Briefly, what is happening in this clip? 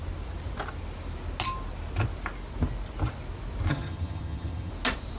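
A ceramic plant pot being handled: scattered quiet knocks and clinks as it is lifted, turned and set down, while a hand works the soil inside it.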